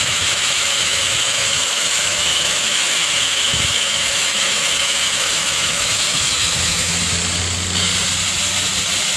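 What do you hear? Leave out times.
Corded angle grinder running against PVC pipe with a loud, hissing whine.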